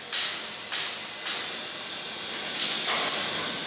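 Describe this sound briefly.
Hammer blows.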